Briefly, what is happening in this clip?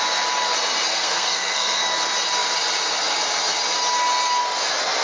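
Handheld circular saw running and cutting through a wooden board.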